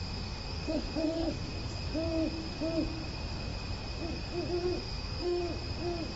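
An owl hooting faintly in two quick runs of short, low hoots, five or six notes in each run, with a short pause between the runs. A steady high-pitched tone sounds throughout.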